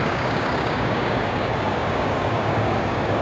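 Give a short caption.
Lufthansa Boeing 747-8's four GEnx turbofan engines at climb power just after takeoff.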